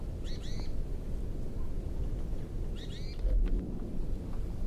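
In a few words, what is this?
bird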